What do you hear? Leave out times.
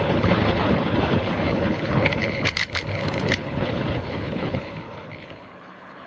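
Wind buffeting the microphone of a camera on a moving bicycle, mixed with road noise from the tyres.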